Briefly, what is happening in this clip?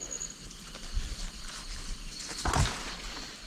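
Leaves rustling and hands handling a large citron as it is pulled from its branch.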